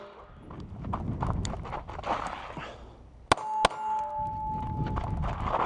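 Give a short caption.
A shot timer gives a short beep.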